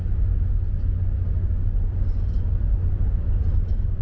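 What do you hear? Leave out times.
Steady deep rumble with a rush of air over it, aboard a cruise ferry under way.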